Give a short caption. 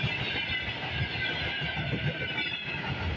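Freight train wagons rolling past close by: a steady rumble of wheels on the rails, with a high, steady wheel squeal over it.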